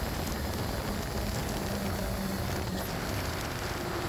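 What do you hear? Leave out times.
Honda CBR sport motorcycle's engine pulling hard through the gears, its pitch climbing and dropping back at each of two upshifts.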